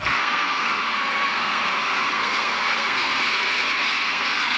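Airbus BelugaXL jet engines running steadily as the aircraft flies low. The sound starts suddenly just after the beginning.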